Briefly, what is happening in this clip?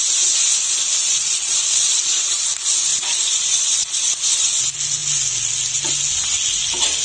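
Eggplant, onion, tomato and green chillies sizzling in oil on a flat iron tawa, with a steady hiss, while a knife blade stirs and scrapes the mix across the griddle in scattered clicks of metal on iron.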